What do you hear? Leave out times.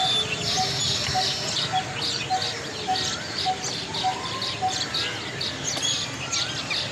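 Busy chorus of wild birds.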